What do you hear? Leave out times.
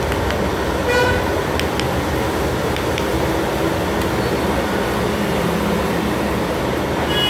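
Steady low background rumble.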